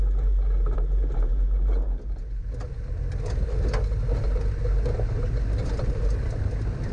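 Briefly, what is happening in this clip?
4WD vehicle driving over a rough lava-rock track: steady engine and tyre rumble with frequent knocks and rattles from the bumps.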